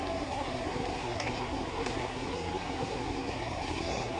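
Thick cream pasta sauce simmering in a pot on the stove: a steady low rumble, with a few faint light clicks about a second and a half, two seconds and four seconds in.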